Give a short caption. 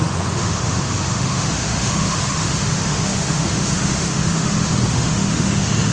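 Steady outdoor background noise: a continuous low rumble with a hiss above it, with no distinct events.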